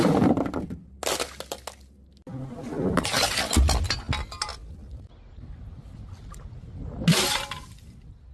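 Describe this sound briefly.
Objects dropped from a height breaking on hard ground, one after another: about nine separate smashes and impacts with short gaps between them, including glass shattering and clinking.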